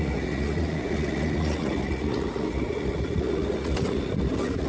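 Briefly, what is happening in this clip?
Soft fabric suitcase being opened and handled: rustling of its lining and a few short knocks, over a steady low rumble.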